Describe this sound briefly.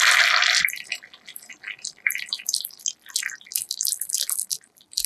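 Egg-and-vegetable mixture poured into hot oil in a miniature wok.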